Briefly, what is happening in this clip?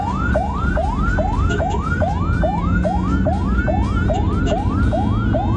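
Ambulance siren on a rapid yelp.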